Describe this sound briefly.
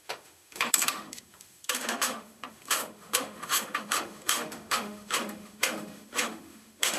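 Metal clicking and scraping of water-pump pliers gripping and turning a steel gas-pipe union nut against a gas control valve's fitting while the gas line is tightened.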